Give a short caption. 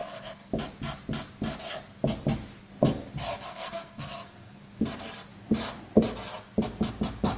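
Dry-erase marker writing on a whiteboard: a string of short, irregular strokes and taps as an equation is written out.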